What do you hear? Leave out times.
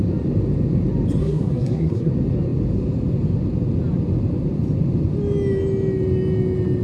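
Airliner cabin noise at a window seat during descent: the steady deep rush of the jet engines and airflow.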